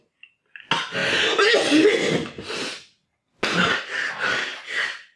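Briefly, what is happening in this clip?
A man laughing hard in three bursts of rapid pulses, separated by short, abruptly silent gaps.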